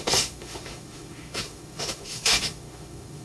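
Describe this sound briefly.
A few short, scattered clatters and rustles of someone rummaging for a small screwdriver.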